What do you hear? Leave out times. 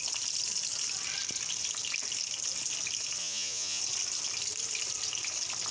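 Chicken spring rolls deep-frying in hot oil in a wok: a steady, loud sizzle.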